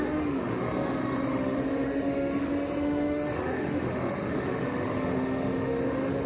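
Motorcycle on the move: steady engine hum whose pitch drifts slowly up and down, with rushing wind and road noise.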